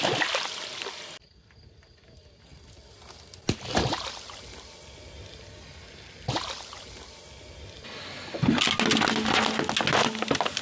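A cola-filled balloon bursting under a car tyre with sharp pops and a splash of liquid, with a couple more loud cracks about three and a half seconds in. Near the end, a rapid run of crunching cracks as a car tyre crushes a row of aluminium Coca-Cola cans.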